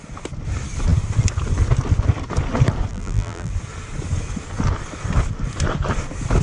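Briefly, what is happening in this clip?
Mountain bike descending a dirt forest trail at speed: wind buffeting the microphone over tyre noise, with the bike rattling and knocking over bumps and roots throughout.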